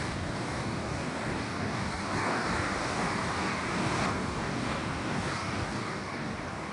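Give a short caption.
Sea surf breaking and washing against the rocks at the foot of a cliff: a steady rush that slowly swells and eases, with some wind on the microphone.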